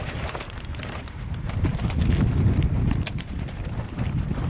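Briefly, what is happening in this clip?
Downhill mountain bike riding over a rocky, gravelly trail: a loud rumble of wind on the microphone with tyres crunching over stones and the bike rattling in many quick sharp clicks. It starts quieter.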